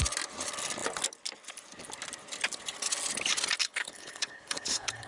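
Pea gravel crunching and rattling: a run of irregular, sharp little clicks, a few louder ones standing out.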